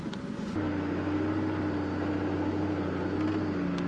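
Vehicle towing a boat trailer driving along a dirt track: a steady engine drone with road noise, getting louder about a second in.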